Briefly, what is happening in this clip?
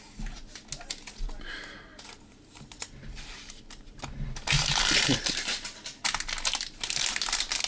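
A Prizm football card pack's foil wrapper being torn open and crinkled in the hands.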